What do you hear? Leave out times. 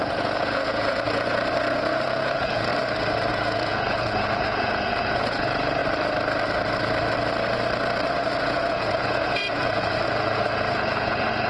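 Motorcycle engine running steadily while riding slowly through town traffic, heard close up from the bike itself.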